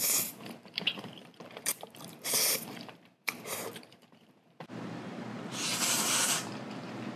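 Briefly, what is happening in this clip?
Close-miked eating of saucy black-bean-sauce instant noodles: several loud wet slurps.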